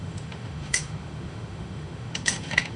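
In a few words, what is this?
click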